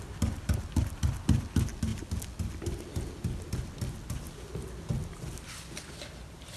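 Soft, quick taps of a brush dabbing resin along a crack in a fiberglass boat hull, about three a second, faint and fading out near the end.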